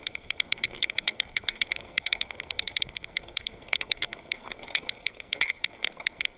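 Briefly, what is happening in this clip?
Mountain bike rattling over a rough dirt trail: a dense, irregular run of sharp clicks and knocks as the bike's parts shake over the ground.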